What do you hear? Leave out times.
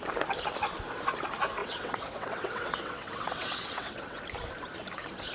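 Domestic geese calling over a brood of goslings.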